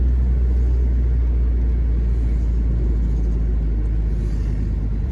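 Steady low rumble of a car driving, its engine and road noise heard from inside the cabin; the low hum shifts slightly near the end.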